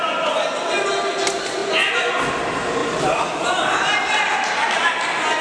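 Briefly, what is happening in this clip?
Voices calling out in a large indoor hall around a cage fight.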